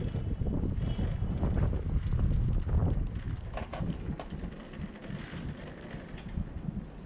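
Bicycle riding along a brick-paved street: wind buffeting the camera's microphone in a steady low rumble, with the bike rattling irregularly over the pavers.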